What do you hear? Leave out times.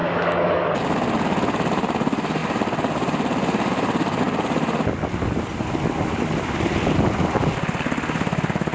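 UH-60 Black Hawk helicopters' twin turbine engines and rotors running as they fly in and sit with rotors turning, a steady rushing noise whose character changes abruptly several times between shots.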